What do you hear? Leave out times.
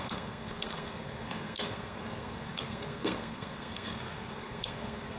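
Scattered light clicks of a plastic loom hook and rubber bands against the plastic pins of a Rainbow Loom as bands are hooked and looped up the loom. The clicks are faint and irregular.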